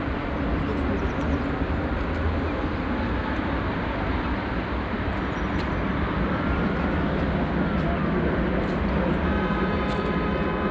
Cetatuia Park, Cluj-Napoca, Rumänien - Cluj, hillside monument view
On a hill nearby a socialistic monument viewing the city. The noise scape of the downhill city and some visitors talking.
Soundmap Fortess Hill/ Cetatuia - topographic field recordings, sound art installations and social ambiences
17 November 2012, 16:40